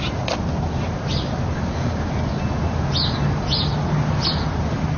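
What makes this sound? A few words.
bird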